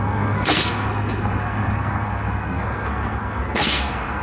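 Pneumatic framing nailer firing twice, about three seconds apart, driving 3-inch nails into a doubled Microlam laminated veneer lumber beam. Each shot is a sharp bang.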